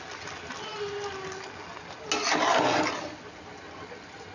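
A metal spoon in a cooking pot: a sharp clink about halfway in, followed by about a second of scraping and stirring.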